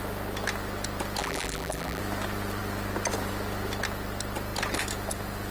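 Scattered light clicks and clacks as a bassoon's keys and joints are handled and taken out of its case, irregular and bunched in places, over a steady low hum.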